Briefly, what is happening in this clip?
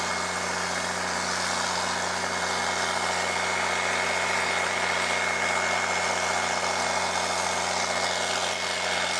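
Six-cylinder John Deere diesel engine running steadily under load, driving a high-pressure irrigation pump, with a steady high whine over the low drone.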